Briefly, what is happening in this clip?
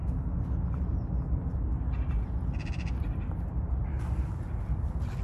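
Several short, raspy animal calls in the distance.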